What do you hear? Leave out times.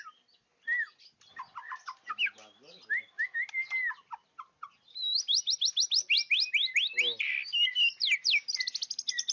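Young white-rumped shama singing.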